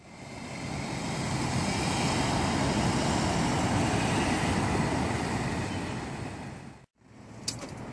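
Mazda3 hatchback driving slowly past; its sound swells and then fades away. It cuts off suddenly, and a short click follows inside the car near the end.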